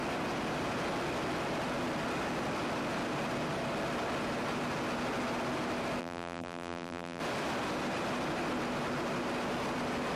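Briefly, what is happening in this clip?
Textile spinning mill machinery running: a loud, steady mechanical din with several constant hums and no let-up.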